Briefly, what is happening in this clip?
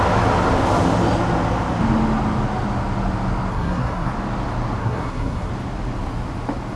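Kitchen background of a street-snack shop: a steady low rumble and hum under soft rustling as gloved hands toss squid and other pieces in a tub of flour.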